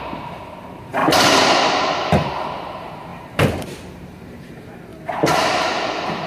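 A racquetball being hit in an enclosed court: four sharp bangs of the ball off the racquet and walls, spaced about one to two seconds apart. Two of them ring on in a long, echoing decay.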